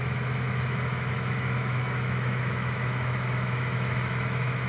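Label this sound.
combine harvester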